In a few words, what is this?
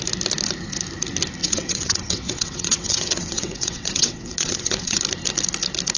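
snow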